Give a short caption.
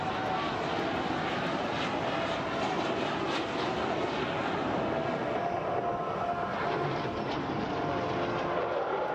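Jet noise from a USAF Thunderbirds F-16C/D fighter climbing away: loud and continuous, with faint whining tones that slide slowly in pitch.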